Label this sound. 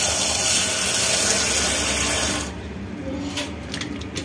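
sink washing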